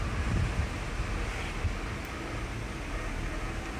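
Steady background noise like a fan's hum, with no distinct event standing out.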